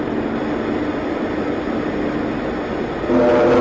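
Steady rushing noise at the rocket launch pad. About three seconds in, a loud horn starts, sounding several steady tones at once, a pre-launch warning signal.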